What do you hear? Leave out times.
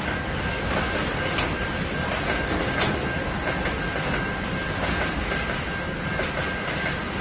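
Freight train wagons rolling past: steel wheels running on the rails in a continuous rush, with a few sharp clicks over the rail joints and a thin steady high ring above the noise.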